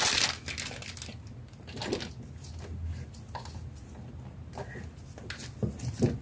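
Clear plastic wrapping on an oil cooler hose end crinkling as it is handled, loudest in the first second, then a few light rustles and taps from handling the hose against the fittings.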